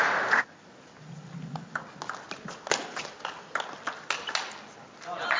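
A table tennis ball clicking faintly off the bats and the table at uneven intervals during a rally. It follows a short burst of crowd noise that cuts off about half a second in.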